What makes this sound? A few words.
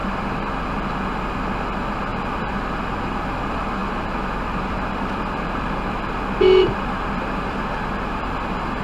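beep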